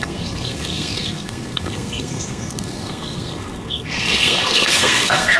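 Forest ambience with faint bird chirps. About four seconds in it turns suddenly louder and busier, a dense wash of chirping calls.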